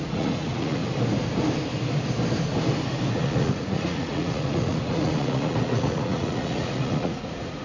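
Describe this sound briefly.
EF65 electric locomotive and a long train of container flat wagons passing through a station.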